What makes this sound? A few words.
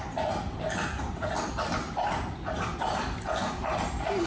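dog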